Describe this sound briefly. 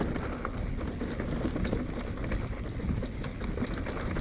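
A mountain bike riding a rough trail: a steady rush of wind over the microphone, tyre noise, and many small knocks and rattles from the bike over the ground.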